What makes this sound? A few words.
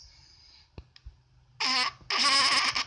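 laughter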